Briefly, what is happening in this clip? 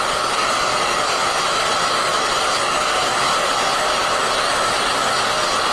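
Black+Decker KX1800 heat gun blowing hot air steadily to dry water-based paint on a board.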